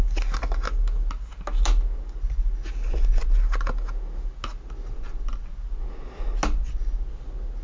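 A thick tarot deck being shuffled by hand and a card laid on the table: irregular dry clicks and slaps of card stock, the sharpest a little under two seconds in and another near the end, over a steady low hum.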